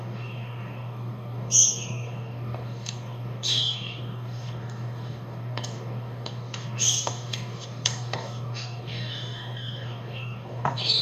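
Birds chirping and squawking in irregular calls, the loudest about four times, over a steady low hum. Light clinks of a metal spoon against a pan come in between.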